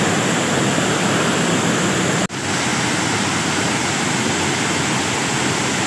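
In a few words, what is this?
waterfall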